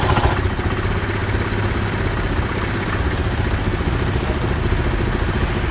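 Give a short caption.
Scooter engine running.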